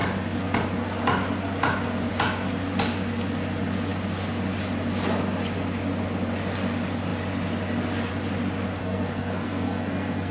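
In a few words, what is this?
knife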